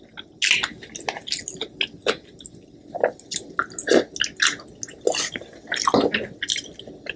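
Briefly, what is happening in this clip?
Close-miked eating: chewing with irregular sharp clicks and wet squishes as sauce-coated Dungeness crab is pulled apart by hand.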